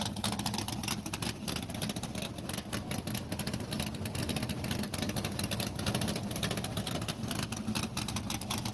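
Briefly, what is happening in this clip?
Drag-race Chevrolet Nova's engine running steadily with a rapid pulsing rumble at the starting line.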